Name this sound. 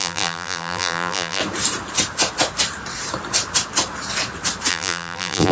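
ink blending tool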